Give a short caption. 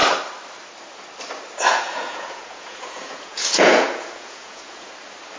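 Hands working electrical wires and pliers at a wall box: scattered small clicks, scrapes and taps of copper wire, plastic and a hand tool.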